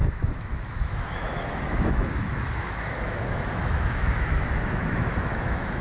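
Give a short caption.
Wind rushing over an onboard camera's microphone as a Slingshot reverse-bungee ride capsule swings and flips in the air: a steady rushing noise with heavy low rumble.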